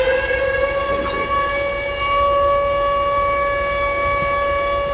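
A single long sustained tone with overtones, rising slightly in pitch at first and then holding steady, from the documentary's soundtrack playing back during editing.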